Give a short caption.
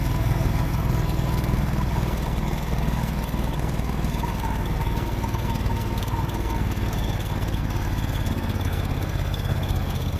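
Kohler CH730S 25 hp V-twin engine of a garden tractor running steadily under load while driving a front-mounted Simplicity snowblower through deep snow. A thin high whine comes and goes over it.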